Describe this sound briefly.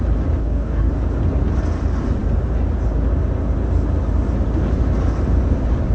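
Lorry engine and road noise heard inside the cab while driving along at a steady pace, a continuous low rumble.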